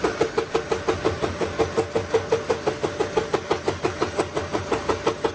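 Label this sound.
milling machine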